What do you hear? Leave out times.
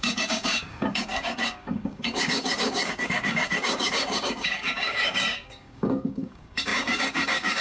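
Filing on a raw cast-iron sewing machine body casting: long runs of rough, rasping strokes with short breaks between them, and a few sharp metal knocks.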